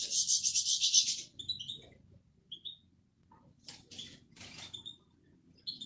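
European goldfinches in an aviary twittering in a dense, rapid high chatter that breaks off about one and a half seconds in, followed by a few single short chirps and some faint clicks.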